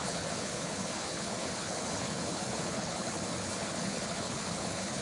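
Shaft-driven corn sheller running while corn ears are fed into its hopper: a loud, steady, even noise that does not let up.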